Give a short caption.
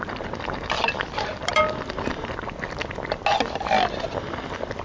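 Tinned tomatoes being poured from a can into a steel cooking pot: faint wet sliding and plopping, with scattered small clicks and knocks.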